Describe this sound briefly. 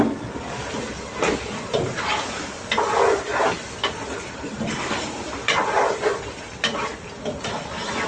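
Wooden spoon stirring chicken pieces in thick masala in a large metal cooking pot: irregular wet scraping strokes and knocks of the spoon against the pot.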